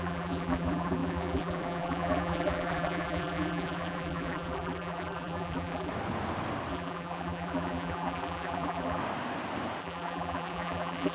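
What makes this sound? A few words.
jet engine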